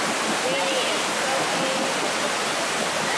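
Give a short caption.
Steady rushing of white water through a raft ride's rapids channel.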